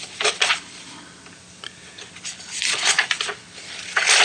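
Sheets of paper rustling as they are handled and turned, in a few short bursts, the longest about three seconds in and near the end.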